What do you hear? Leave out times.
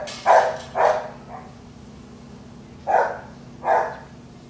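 A dog barking.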